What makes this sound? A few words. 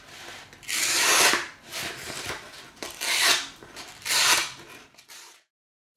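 knife blade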